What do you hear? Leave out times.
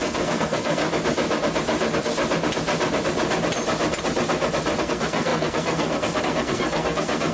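ÖBB class 298 narrow-gauge steam locomotive working a train, heard from a riding carriage: fast, even exhaust chuffing mixed with wheels clattering on the rails.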